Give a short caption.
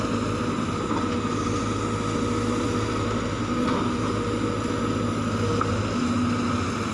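Sumitomo hydraulic excavator's diesel engine running steadily under load as it digs, a constant hum with a few faint knocks.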